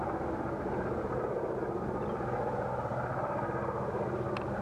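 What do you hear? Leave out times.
Diesel locomotive engines running steadily under load, a continuous low drone with a steady pitch.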